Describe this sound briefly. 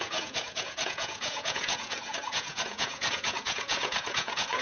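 Peeled green mango scraped in quick repeated strokes across a stainless steel grater.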